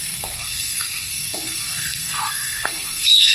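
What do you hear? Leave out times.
Chopped ginger sizzling in hot sunflower oil in a nonstick pan, stirred with a wooden spatula.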